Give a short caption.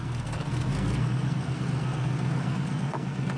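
A 1974 Jeep Cherokee's engine idling steadily while the truck sits stopped. A few sharp clicks come over it.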